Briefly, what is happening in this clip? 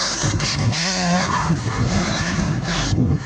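KTM 65 two-stroke motocross bike engine revving up and down again and again as it is ridden over the track.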